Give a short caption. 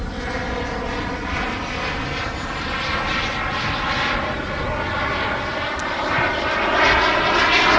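Gas turbine of a large thrust-vectored RC sport jet in flight, whining steadily as it manoeuvres.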